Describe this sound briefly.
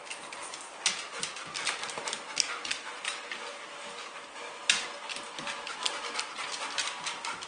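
A searching dog's claws clicking on a hardwood floor in quick, irregular taps as it moves about, with its sniffing.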